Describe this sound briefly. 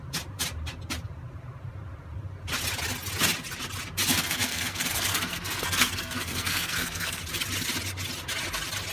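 Aluminium foil crinkling as it is handled.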